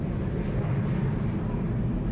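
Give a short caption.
Jet airliner passing close by, loud.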